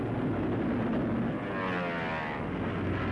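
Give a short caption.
Piston engines of a formation of propeller-driven military planes droning overhead in a loud, continuous roar, the pitch sliding up and down as they pass.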